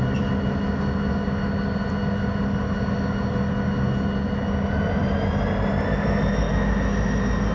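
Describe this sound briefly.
EMD GP39M and GP38-2 diesel locomotives running with a steady engine drone.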